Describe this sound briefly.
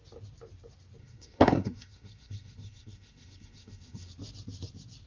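Eraser rubbing on drawing paper in rapid back-and-forth strokes, taking out pencil lines.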